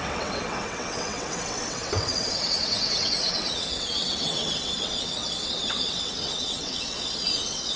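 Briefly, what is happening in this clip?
Pesa Elf electric multiple unit pulling into the station, its brakes squealing high over the rumble of the train.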